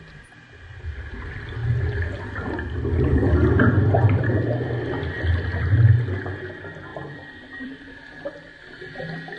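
Underwater gurgling rumble of air bubbles from a scuba diver's breathing gear. It builds over a couple of seconds, stays loud for several seconds, then fades.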